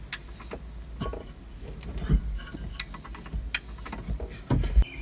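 Irregular light metallic clicks and knocks from a Rotax 717's rotary valve shaft being rocked back and forth by hand, with a heavier thump near the end. The shaft has far too much play because its brass drive gear has broken off.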